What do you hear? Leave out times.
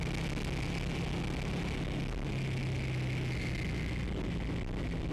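Motorcycle engine running steadily under way, its pitch shifting up and down several times as the revs change.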